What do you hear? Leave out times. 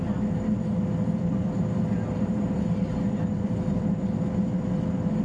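Steady drone of a Boeing Jetfoil 929-115's gas turbines and waterjet propulsion heard from the passenger cabin underway, a constant low rumble with a steady hum-like tone running through it.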